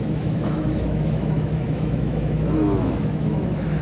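Supermarket ambience: a steady low hum over a dense rumbling background noise.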